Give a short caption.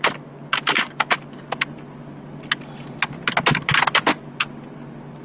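Computer keyboard typing in short bursts of keystrokes with pauses between them, as text is entered into a form.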